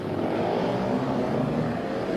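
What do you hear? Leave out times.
A motor engine drones past, its pitch slowly rising and falling as it swells.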